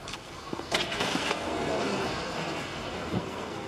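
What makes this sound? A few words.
vehicle engine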